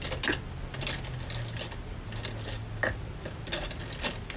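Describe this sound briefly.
Irregular light clicks and knocks of makeup cases and containers being rummaged through and handled, as someone searches for an eyeshadow.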